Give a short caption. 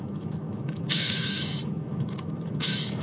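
Cordless electric screwdriver running in several short bursts of whirring, driving out the screws of an RC car's center differential case.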